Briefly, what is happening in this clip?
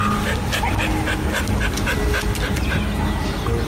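Siberian husky panting close to the microphone, with scattered clicks and rustling throughout.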